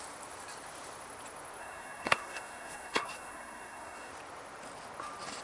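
Two sharp chops of a blade into wood a little under a second apart, each with a short ringing note, followed by a few faint knocks near the end.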